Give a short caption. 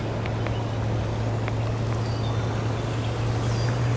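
Creek water rushing over a riffle.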